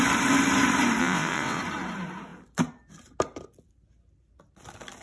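Small electric food processor grinding dry bread into crumbs, its blade whirring loudly and then winding down with falling pitch about two and a half seconds in. A couple of sharp plastic clicks follow as the lid is taken off.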